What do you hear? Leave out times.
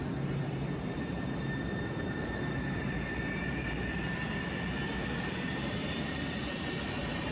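Sound Transit Link light rail train moving through an underground station over a steady rumble.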